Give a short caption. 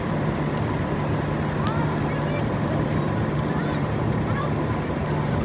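A school bus burning in a full fire, over a steady low drone.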